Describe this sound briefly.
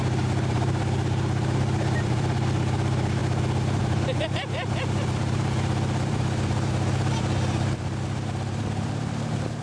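Motorboat engine running steadily while towing, with the rush and splash of its wake; the engine's pitch shifts a few times.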